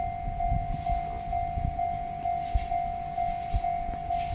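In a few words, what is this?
crossing bell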